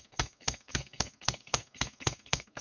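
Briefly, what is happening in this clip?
Engine DIY three-stroke model gasoline engine running on a 12V buzz coil ignition.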